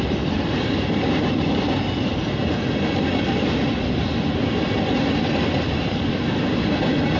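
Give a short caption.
Freight train of loaded covered hopper cars rolling steadily past, wheels clattering over the rails, with a couple of brief high wheel squeals.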